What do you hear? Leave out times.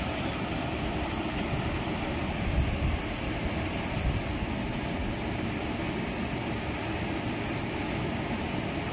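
Steady rushing of water spilling over a low weir.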